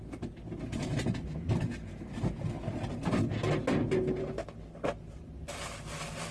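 Scattered knocks, clicks and rustles of household objects being handled, the sharpest knock a little past the middle; a steady hiss comes in near the end.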